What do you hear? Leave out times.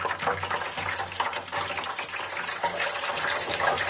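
Hot oil in an electric deep fryer sizzling and crackling as a basket of freshly fried celeriac fries is held above it to drain, oil dripping back into the fryer.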